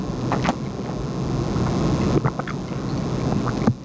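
Water being poured into a glass close to the lectern microphone: a rushing noise that builds steadily, with a few light clinks, and cuts off suddenly near the end.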